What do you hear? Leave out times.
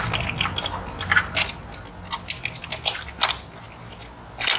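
Irregular metallic clicks and short scrapes of a 27 mm socket and extension working a Honda knock sensor loose from the engine block by hand.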